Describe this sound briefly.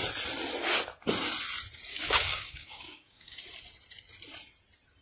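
Rustling and crunching of dry brush and weeds as someone moves through overgrown vegetation, in two long stretches with a short break between.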